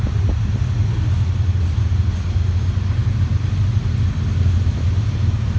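Freight cars of a manifest train rolling past on the rails below, a steady low rumble with a few faint clicks near the start.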